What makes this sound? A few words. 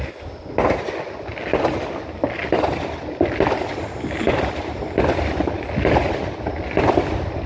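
fireworks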